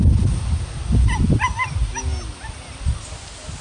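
A puppy whimpering, a few short high whines in quick succession about a second in and a lower one just after, over irregular low rumbling noise.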